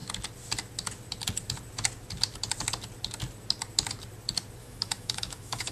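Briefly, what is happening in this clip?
Typing on a computer keyboard: a quick, irregular run of key clicks.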